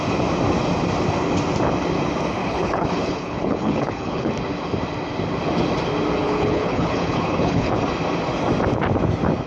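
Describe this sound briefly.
Passenger coaches of an express train running at speed, heard from the side of a moving coach. A steady rush of wheel and wind noise carries irregular clicks from the wheels over the rails, with a faint hum that comes and goes.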